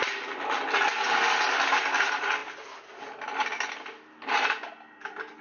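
Metal hand tools and parts clattering and jangling for about three seconds, then a string of separate metallic clicks and knocks.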